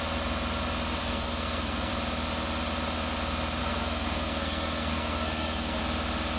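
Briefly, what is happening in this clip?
Toyota 2SZ-FE 1.3-litre four-cylinder engine idling steadily at the exhaust, with a deep even hum. It has just had a WAKO'S RECS intake-cleaner treatment and is burning off the cleaner.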